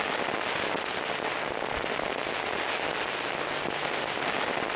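Steady crackling: dense, irregular small clicks over a hiss, with a few sharper clicks near the end.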